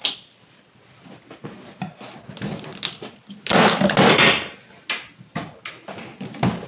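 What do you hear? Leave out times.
Knife cutting the plastic packing straps on a cardboard box, with small taps and scrapes against the cardboard.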